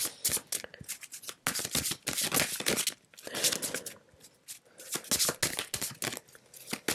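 Tarot deck being shuffled by hand: quick crisp card snaps and clicks coming in several short bursts with brief pauses between them.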